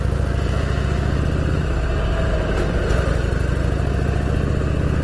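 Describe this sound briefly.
A 1983 Harley-Davidson FLH80 Shovelhead's 80-cubic-inch V-twin running under way.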